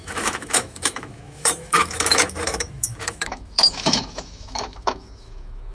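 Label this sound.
scrap metal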